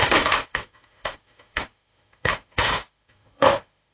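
Handling noises of a small cardboard box being opened and a plastic sprue of miniature parts taken out: a series of short rustles and scrapes, the longest about a fraction of a second, with silence between them.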